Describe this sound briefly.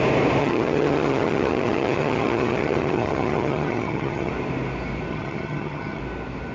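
Metro-North M8 electric multiple-unit train pulling out and accelerating away from the platform.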